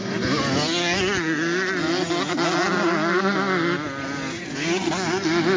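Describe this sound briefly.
Several motocross bike engines revving hard, the pitch climbing and dropping again and again as the riders work the throttle.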